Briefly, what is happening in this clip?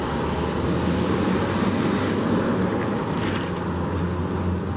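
City street traffic noise.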